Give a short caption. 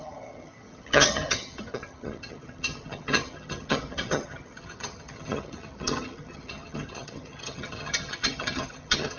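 Runs of small metallic clicks and taps as bolts are turned by hand into a sheet-metal rear differential skid plate on a Dacia Duster 4x4.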